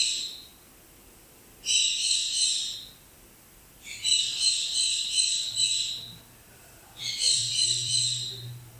1395 Grantham Dr - Room sound
During the day it's mostly the sounds of the ac occasionally turning on and off, and a car can be heard more frequently during the weekdays, the noises of the birds drown out the silence in the mornings and afternoons.
Illinois, United States, 13 October, 10:17